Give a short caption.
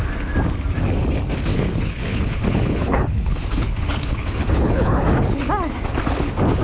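Mountain bike riding fast down a dirt singletrack: wind buffeting the microphone over a steady low rumble from the tyres on the dirt, with a few sharp knocks as the bike goes over bumps.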